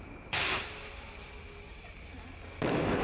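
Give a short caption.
Firework rockets bursting in the air.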